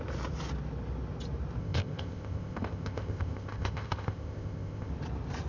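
Steady low road rumble inside a moving car's cabin, with scattered short crinkles and clicks of a Pokémon card pack's wrapper being handled and opened.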